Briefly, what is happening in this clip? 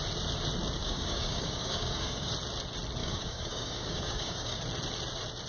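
Heavy rain on the windshield and roof of a Dodge Ram pickup, heard from inside the cab, over the truck's steady engine and road noise while driving through a thunderstorm.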